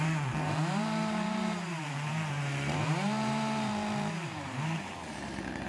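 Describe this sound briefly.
Two-stroke chainsaw cutting into the base of a gum tree trunk, running at high revs under load.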